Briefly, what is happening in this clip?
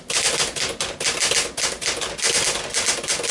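1951 Smith-Corona Clipper manual portable typewriter being typed on at a steady pace.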